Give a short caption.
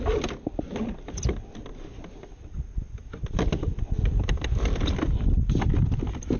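Hobie Mirage pedal-drive kayak under way: water washes along the plastic hull, with irregular small knocks and clicks.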